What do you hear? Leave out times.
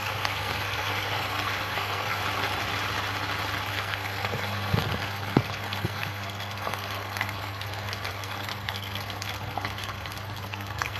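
Oil sizzling steadily as squares of rice-noodle sheet deep-fry in a pan, with a steady low hum underneath.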